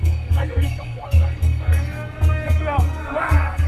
Ketagalan Boulevard - Protest
Proposed by the masses are gathering in, Sony PCM D50 + Soundman OKM II
Taipei City, Taiwan